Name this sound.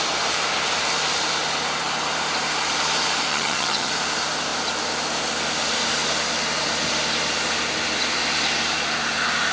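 engine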